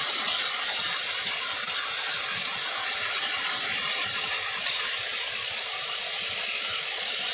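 Steady hiss, with one faint click about half a second in.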